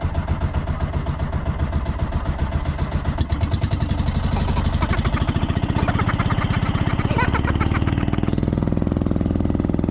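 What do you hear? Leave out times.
Bangka (outrigger motorboat) engine running with an even chugging pulse.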